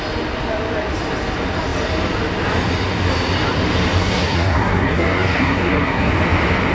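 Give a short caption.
Passenger train running, heard from inside the carriage.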